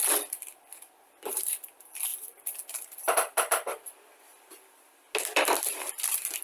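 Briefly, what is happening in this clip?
Crinkling and rustling as plastic model-kit sprues and paper instruction sheets are handled and laid out, in irregular bursts with short lulls.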